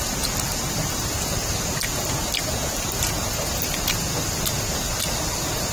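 Steady rushing outdoor background noise with scattered sharp clicks, irregular and roughly one or two a second, the loudest a little after the middle.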